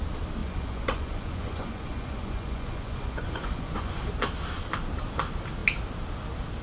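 Scattered, irregular soft clicks and ticks of someone eating rice by hand from a ceramic plate, fingers working the rice and mouth chewing, with a cluster of clicks between about three and a half and six seconds in. A low steady hum runs underneath.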